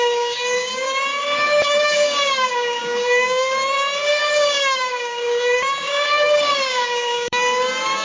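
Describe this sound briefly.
Control-line combat model planes' small two-stroke glow engines running flat out in a high-pitched whine.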